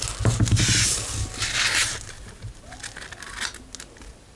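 Paper coin-roll wrapper on a roll of dimes being torn open and unrolled: paper tearing and crinkling, with a few short clicks, the sharpest about three and a half seconds in.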